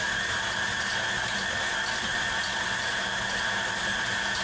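KitchenAid Artisan stand mixer running steadily at about speed 4, its motor and gears whining, while a Metro Design scraper beater blade mixes cookie dough in the glass bowl. Faint regular ticks come about twice a second.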